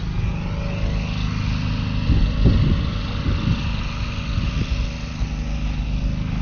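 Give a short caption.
An engine running steadily at idle, a low even hum that holds its pitch.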